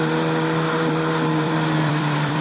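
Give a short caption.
Yamaha SuperJet stand-up jet ski's two-stroke engine running under way, its pitch dipping briefly and climbing back several times, over a steady rush of wind and water.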